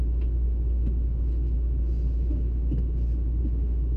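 Steady low rumble of a running machine. Over it come a few faint knocks and rustles as an RV sleeper sofa is pulled out flat into a bed.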